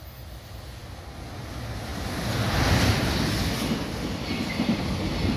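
JR Freight EF210 electric locomotive passing close by at speed. It grows louder to a peak about two and a half seconds in. The steady rumble and clatter of its container wagons rolling over the rails follows.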